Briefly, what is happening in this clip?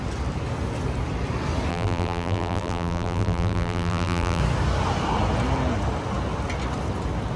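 Steady road-traffic noise on a city street: an even, constant sound weighted to the low end, with no single event standing out.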